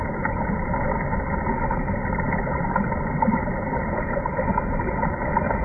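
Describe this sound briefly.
Steady low rumbling background noise with no distinct events.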